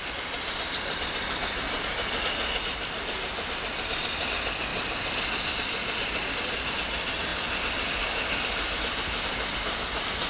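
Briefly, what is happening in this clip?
Steam locomotive Duke of Gloucester approaching through the station under a steady loud rushing noise.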